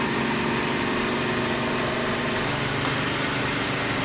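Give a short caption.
A small engine running steadily.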